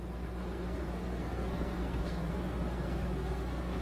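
Electric space heater running on its highest setting with a burger patty on its grille: a steady low hum over an even rushing noise.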